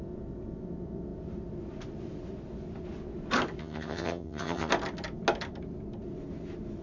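A door being opened: a knock about three and a half seconds in, then a quick run of latch and handle clicks about a second later, over a steady low room hum.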